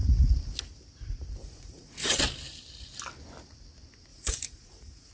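Handling noises: low bumps at first, a sharp click about a second in, a short scraping rush in the middle, and a louder sharp click near the end.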